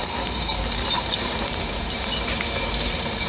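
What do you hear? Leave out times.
Shielded metal arc (stick) welding on a pipe joint: the electrode's arc crackles and sizzles steadily, with frequent sharp pops and clicks of spatter.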